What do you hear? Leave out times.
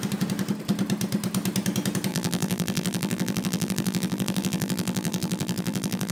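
Motovox mini bike's single-cylinder engine, fed by a 32 mm Mikuni carburetor and exhausting through an open straight pipe, running on the bench.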